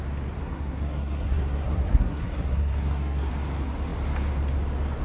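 Bicycle rolling over pavement, a steady low rumble, with car traffic passing on the street beside it. There is a brief knock about two seconds in.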